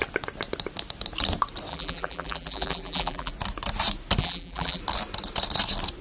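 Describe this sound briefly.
Long fingernails tapping and scratching quickly on a camera lens: a dense run of crisp clicks and scratches with short pauses.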